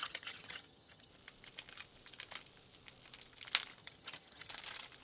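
Crinkling and crackling of a metallic anti-static bag being opened and handled to take out a hard drive, with one sharper snap about three seconds in.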